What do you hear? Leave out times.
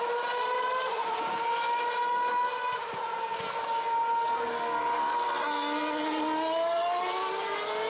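2013 Formula One cars' 2.4-litre V8 engines running at very high revs, several at once. Their pitch climbs in repeated rising sweeps, each cut short by a quick upshift, as the cars accelerate through the gears out of a slow corner.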